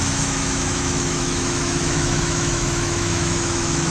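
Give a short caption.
Battery knapsack sprayer's electric pump running steadily, a constant hum under the hiss of fine spray from its brass nozzle.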